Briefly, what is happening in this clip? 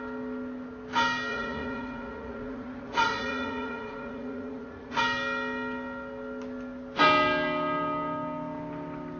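Church bells tolling.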